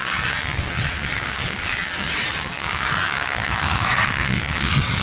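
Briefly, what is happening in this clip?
Steam locomotive working hard as it approaches.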